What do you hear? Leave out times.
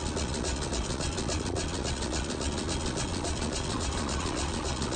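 Cold extrusion pet-treat machine and its conveyor running steadily.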